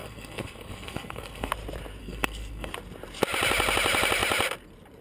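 Airsoft rifles firing on full-auto: a run of rapid clicks about two seconds in, then a louder burst of just over a second, close to the microphone, that cuts off sharply.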